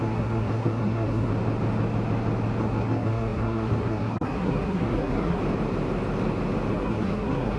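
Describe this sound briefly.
An HST (InterCity 125) passenger train running, with steady train noise throughout.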